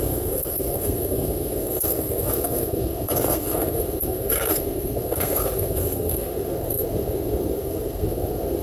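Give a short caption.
Cutlery scraping and clicking against a food container during eating, in scattered short strokes over a steady low hum.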